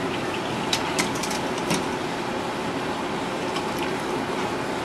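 A few light clicks as a plastic wash bottle and plastic staining jars are handled, over a steady low background hum.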